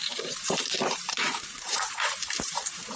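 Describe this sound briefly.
Eggplant and diced onion frying in oil in a nonstick pan: a steady sizzle with many small crackling pops.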